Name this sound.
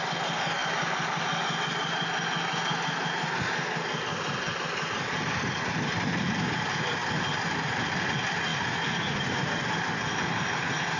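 diesel locomotive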